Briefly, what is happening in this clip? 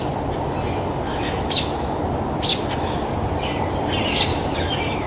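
Songbirds chirping in a morning chorus.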